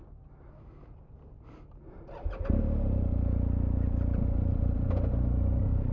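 BMW R1250GS Rallye's boxer-twin engine started about two seconds in, catching at once and settling into a steady idle.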